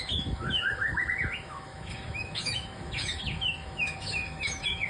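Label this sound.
songbird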